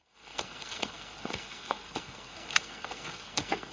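Shallow sea water lapping and trickling around floating ice floes, with irregular small clicks and plops every half second or so.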